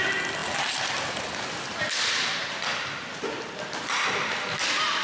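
Inline roller hockey play echoing in a sports hall: about four sharp knocks and cracks of sticks hitting the puck and thuds against the boards, over the steady rolling of skate wheels on the court.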